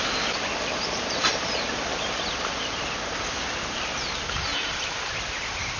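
Steady outdoor background noise with scattered short, high chirps and a few faint knocks.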